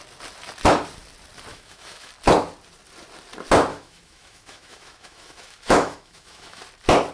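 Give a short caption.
Bubble wrap being crinkled.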